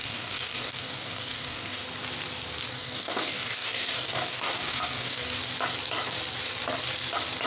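Onions, green chillies and freshly added chopped tomato sizzling in hot oil in a frying pan, with a spatula stirring them. From about three seconds in, the spatula scrapes and taps against the pan several times.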